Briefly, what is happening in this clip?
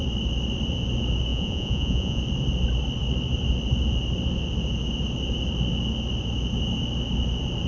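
Crickets trilling in a steady, unbroken night chorus over a low background hiss.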